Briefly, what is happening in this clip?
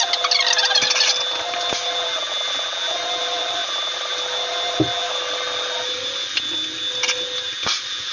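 TIG welding arc buzzing steadily as filler rod is fed into the weld pool.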